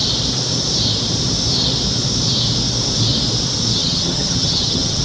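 Steady chorus of insects, high and shrill, pulsing evenly a little faster than once a second.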